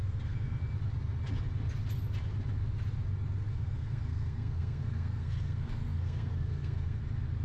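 Truck's diesel engine running steadily, heard from inside the cab, with a few faint clicks.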